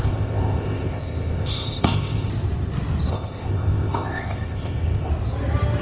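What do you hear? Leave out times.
Indoor volleyball rally sounds in a large, echoing gym: sharp slaps of the ball being hit and bouncing on the hardwood floor, scattered among players' voices, over a steady low rumble.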